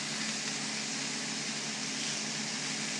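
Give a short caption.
Skin-on sockeye salmon fillets sizzling steadily in a hot frying pan, with a steady low hum underneath.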